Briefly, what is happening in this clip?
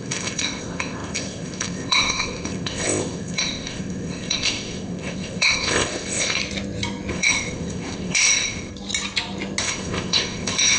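Metal spoon clinking and scraping against a bowl as fried noodles are stirred and scooped, in irregular separate clicks. A faint steady hum runs underneath.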